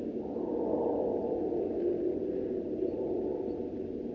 metal wire fence in Nida Lithuania
Lithuania